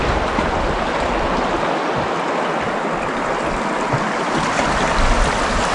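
Small brook running: a steady, even rush of flowing water.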